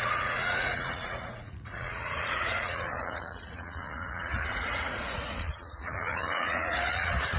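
Remote-control toy car driving on asphalt in several short runs. Its small electric motor whines and rises in pitch as it speeds up, over the hiss of its tyres.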